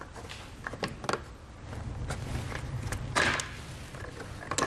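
Scattered sharp clicks and knocks of a car's plastic bumper trim being handled and snipped, with one longer scraping rustle of plastic about three and a half seconds in.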